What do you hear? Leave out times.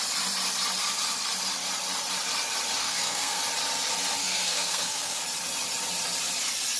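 Wood-Mizer LT15 band sawmill running, its band blade sawing lengthwise through a squared log: a steady, loud, high-pitched sawing noise over a low motor hum.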